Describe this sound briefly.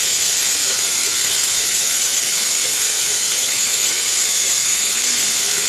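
Homemade cracked-corn mill driven by a salvaged compressor motor, running: a loud, steady, hiss-like rushing noise, strongest in the treble, that does not change.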